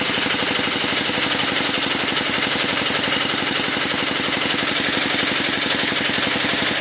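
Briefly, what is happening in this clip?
Small single-cylinder diesel engine running steadily.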